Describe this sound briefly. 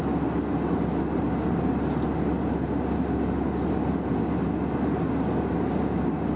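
Steady cabin noise of an Airbus A319 in flight.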